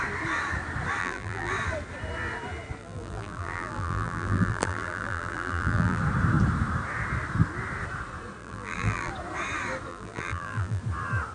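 Birds calling with repeated harsh calls, several a second, clustered near the start and again in the last few seconds, with a steadier chorus in between. Uneven low rumbling noise runs underneath, and there is one sharp click about four and a half seconds in.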